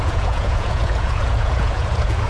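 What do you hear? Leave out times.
Shallow rocky creek babbling and trickling over stones, a steady water sound with a low rumble underneath.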